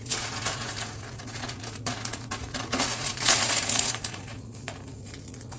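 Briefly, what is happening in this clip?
Beaten egg and cheese mixture sizzling and crackling in a nonstick frying pan over medium heat, a steady hiss with many small pops, over a steady low hum.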